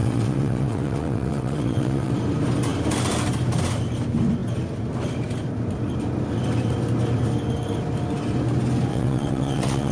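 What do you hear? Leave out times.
Inside a Kanto Railway community bus under way: a steady engine drone and road noise.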